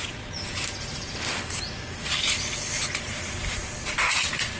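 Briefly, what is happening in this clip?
Plastic packaging crinkling and rustling as a woven plastic bag is pulled open and handled.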